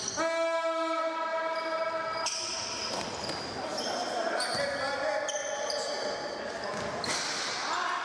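Basketball scoreboard buzzer sounding once for about two seconds, over the squeak of sneakers on the gym floor and players calling out.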